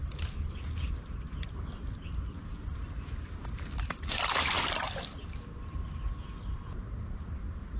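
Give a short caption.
Water splashing as a hooked tilapia is drawn in on a hand-pole line.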